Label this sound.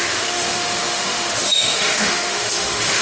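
thermoformer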